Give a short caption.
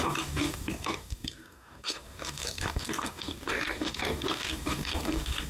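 Close-miked chewing of spicy stir-fried small octopus: a dense run of mouth clicks and smacks.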